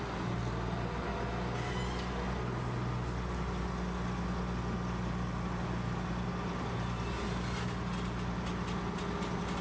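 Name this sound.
excavator engine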